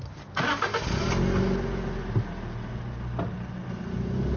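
Car engine started with the key, heard from inside the cabin: a short burst of starter cranking about half a second in, then the engine catches, revs briefly and settles into a steady idle.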